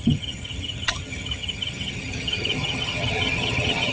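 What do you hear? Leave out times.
Crickets chirping in a steady pulsing trill.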